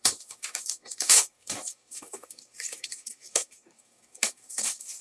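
Plastic shrink-wrap crinkling and tearing as a sealed cardboard trading-card box is unwrapped and opened by hand. The sound is a run of irregular sharp crackles and rustles, with a few louder snaps.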